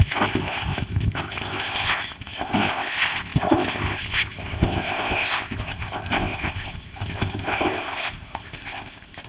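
Muddy water splashing and gurgling in repeated surges as a plastic pipe is jabbed again and again into a soft mud bank, breaking it open so the water pours out.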